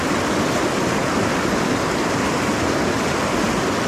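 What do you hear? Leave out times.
River rapids rushing: white water churning close by in a steady, loud rush.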